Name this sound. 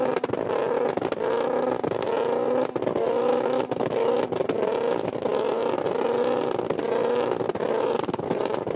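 car engine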